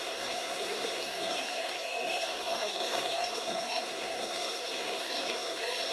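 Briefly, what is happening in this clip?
Electric hand mixer running steadily, its beaters whipping mayonnaise and cream cheese in a glass bowl.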